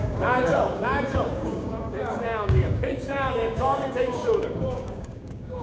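Voices of people calling out in a gymnasium, coming and going in short phrases.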